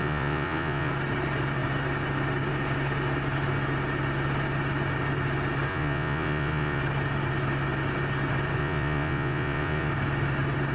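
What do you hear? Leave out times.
Helicopter engine and rotor heard from inside the cabin during takeoff: a loud, steady low drone with a higher whine over it.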